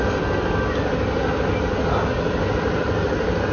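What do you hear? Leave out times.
Mumbai local electric train standing at the platform, giving a steady hum with a couple of held tones.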